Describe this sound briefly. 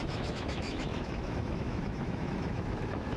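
Go-kart engine running at speed on track, mixed with heavy wind buffeting on the kart-mounted camera's microphone.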